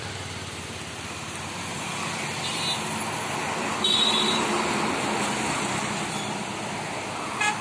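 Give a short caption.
Highway traffic passing: lorries, cars and motorbikes going by in swells, with several short horn toots.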